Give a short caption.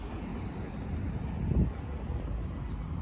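Wind rumbling on the microphone over light city traffic.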